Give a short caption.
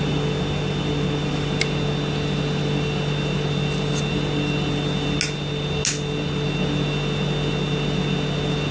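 Sanrenmu SRM 711 stainless-steel folding knife being worked by hand.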